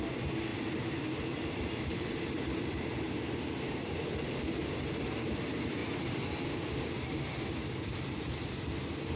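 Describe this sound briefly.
Passenger train of coaches rolling slowly into the station alongside the platform.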